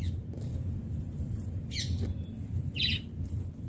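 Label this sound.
parakeet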